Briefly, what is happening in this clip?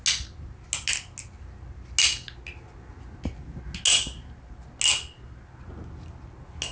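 Aluminium balisong trainer being flipped.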